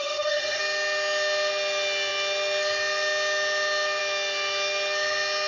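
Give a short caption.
Brushless CNC spindle (Turnigy P2627L 4200kv outrunner motor on a helicopter speed controller) running at high speed while its bit engraves traces into a copper-clad circuit board. It makes a steady, high-pitched whine of several held tones, and the higher tones waver slightly.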